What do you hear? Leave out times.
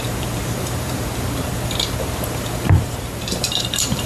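A low steady hum.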